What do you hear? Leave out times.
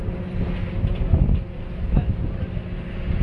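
A ferry's engines running with a steady low rumble and a constant hum as it pulls away from the quay, with wind buffeting the microphone.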